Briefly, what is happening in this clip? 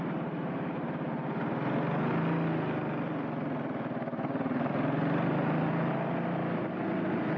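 Honda CB400SS's air-cooled single-cylinder engine running steadily at low revs.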